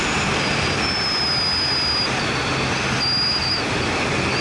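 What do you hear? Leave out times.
Road vehicle driving at a steady cruise, heard from a camera mounted on it: a steady engine drone under a loud rush of wind and tyre noise.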